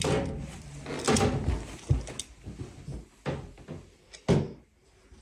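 Footsteps and handling knocks on a carpeted staircase: a loud rustling knock at the start, then several dull thumps roughly a second apart.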